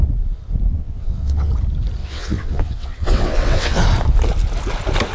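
A hooked muskie thrashing and splashing at the surface beside the boat as it is netted, with loud splashing water from about halfway in. Wind rumbles on the microphone throughout.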